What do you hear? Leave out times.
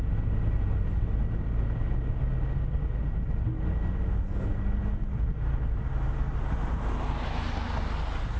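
Wind buffeting the camcorder microphone: a loud, steady low rumble.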